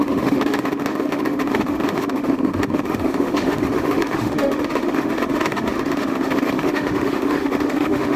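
Steady rumbling noise from a handheld camera carried at a run down a hallway, with microphone handling and air noise. It starts abruptly and holds at an even level, with faint footfalls in it.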